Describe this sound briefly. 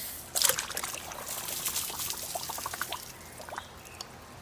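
Water pouring and trickling out of opened PVC pool-return plumbing as the pressure-test rig is pulled out and the line drains.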